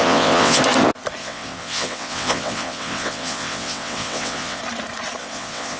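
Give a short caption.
Wind buffeting the microphone of a camera on a moving mountain bike.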